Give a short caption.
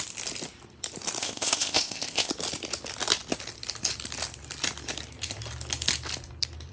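Hands handling and opening a cardboard toy box: packaging crinkling and tearing in quick, irregular crackles and rustles.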